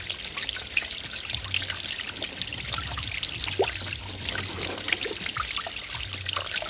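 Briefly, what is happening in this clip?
Small rock waterfall trickling and splashing steadily into a shallow pond.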